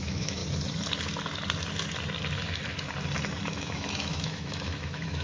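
A rice-flour onion-and-cucumber vada deep-frying in hot oil in a kadhai: steady sizzling and crackling as the oil bubbles around it and is spooned over it, with a steady low hum underneath.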